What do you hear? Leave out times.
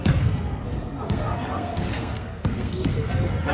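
Basketball bouncing on a hardwood gym floor during play.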